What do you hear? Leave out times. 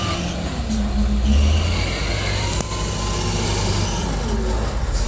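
Wheel loader's diesel engine working under load as it scoops sand and lifts its bucket, its pitch rising and falling several times as it revs.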